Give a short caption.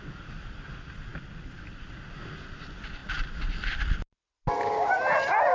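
A steady rushing noise of a dog sled running over snow.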